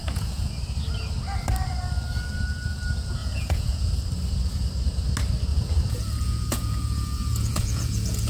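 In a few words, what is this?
chopping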